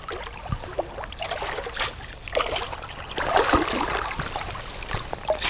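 Small hooked walleye splashing at the surface of a creek as it is reeled in and brought to the landing net, with water sloshing and dripping. The splashing grows from about one and a half seconds in and is heaviest near the end.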